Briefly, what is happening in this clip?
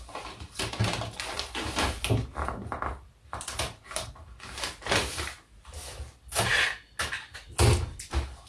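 Kraft wrapping paper rustling and crinkling in irregular bursts as it is folded and creased around a box.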